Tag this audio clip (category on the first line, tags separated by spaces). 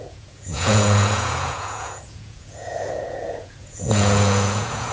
Sound effects > Human sounds and actions
nasal snoring rest male nap man snore bedroom sleeping sleep night